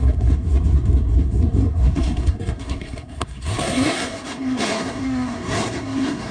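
Pickup truck's engine running through its newly fitted aftermarket exhaust: a loud, fast-pulsing idle, a sharp click midway, then several quick revs from about four seconds in that settle back down near the end.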